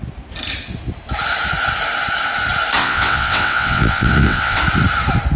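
Coffee grinder motor running with a steady whine for about four seconds, starting about a second in and stopping just before the end, with a few sharp clicks over it.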